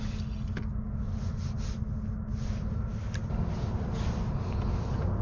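A motor running steadily with a low hum, with short swishing noises coming and going over it.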